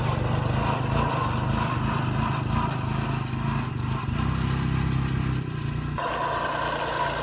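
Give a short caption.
Kubota 27 hp tractor's diesel engine running steadily under load as it pulls a row cultivator through a field, its level rising and falling in steps.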